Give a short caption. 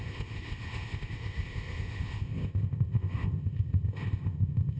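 Folkrace car's engine heard from inside the cabin, racing hard on a dirt track: the engine note climbs and falls again and again as it revs through the gears, with several brief dips when the throttle comes off, over a steady low rumble of the car under way.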